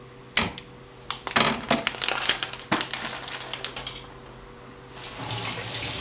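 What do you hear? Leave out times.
Clicks from handling at the gas stove.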